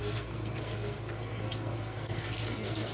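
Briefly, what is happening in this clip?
Kitchen sink tap running while hands are washed under it, with a few light knocks and clicks. A steady low hum sits underneath.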